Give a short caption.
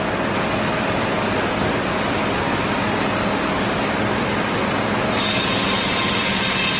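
Frick "0-C" circular sawmill running with a steady hum.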